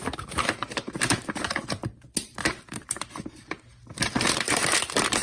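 Plastic packaging pouch crinkling in the hands as an inner bag is pushed back into it, in quick irregular crackles that thin out and go quieter for a stretch in the middle.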